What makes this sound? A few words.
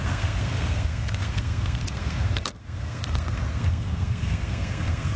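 wind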